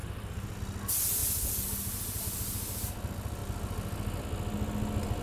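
Carburetted Honda Beat scooter's single-cylinder engine idling steadily while its carburettor is being adjusted. A loud hiss starts about a second in and cuts off about two seconds later.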